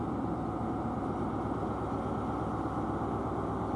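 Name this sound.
diesel locomotive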